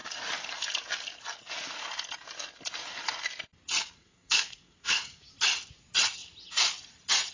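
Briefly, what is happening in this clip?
Roasted peanuts rubbed between the hands over an aluminium bowl: papery skins crackle and the nuts click against the metal as they are cleaned and split.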